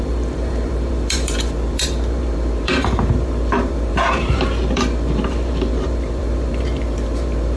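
Metal spoon and plastic serving spoon clinking and scraping against a pan and a ceramic bowl while noodles are served: a few sharp clicks, a louder knock about two and a half seconds in, then a run of softer clinks and scrapes. A steady low hum runs underneath.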